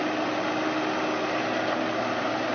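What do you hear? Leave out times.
Kubota KX91-3 mini excavator's diesel engine running.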